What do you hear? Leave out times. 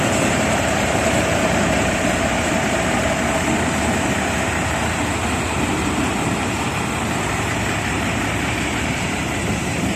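Diesel locomotive engine running steadily, growing gradually fainter.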